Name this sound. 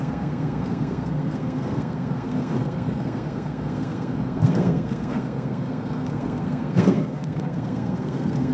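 boat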